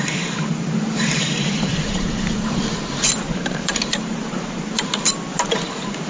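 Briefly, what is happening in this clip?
Small splashes and lapping of water against a kayak.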